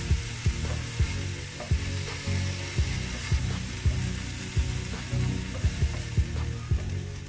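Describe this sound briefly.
Diced chicken sizzling as it fries in oil in a nonstick pan, nearly cooked, with a spoon stirring and scooping and small clicks of the utensil against the pan.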